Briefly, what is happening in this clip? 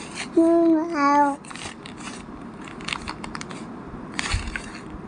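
Stiff paper flash card scraping and rustling against the slot of a toy talking card reader, in many short scratchy strokes and clicks.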